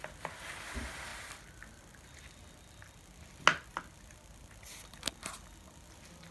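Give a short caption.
Shih Tzu gnawing on a pig's trotter: scattered faint clicks of teeth on the trotter.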